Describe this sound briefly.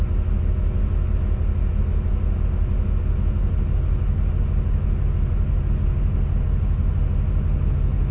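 Diesel engine of a Tadano rough-terrain crane running steadily, heard from inside the operator's cab as a constant low hum while the crane holds and moves a load.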